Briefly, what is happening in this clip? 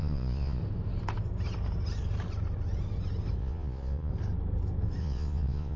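Small RC rock-crawler truck (Jeep JLU model) crawling over rock: a faint electric motor whine with a few sharp clicks and knocks of tyres and chassis on the stone, over a steady low rumble.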